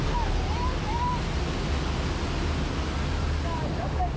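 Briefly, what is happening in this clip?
Steady, loud rush of water pouring down a wall of waterfalls beside a river-rapids raft, with a deep rumble underneath. A few brief voices call out over it.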